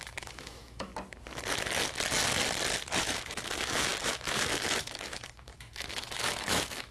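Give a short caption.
Clear plastic packaging bag crinkling and rustling as it is pulled open and off a metal TV pedestal stand.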